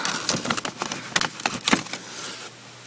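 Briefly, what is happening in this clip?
Paper crinkling and ripping as a cat claws and tugs at it: a quick run of sharp crackles and tears.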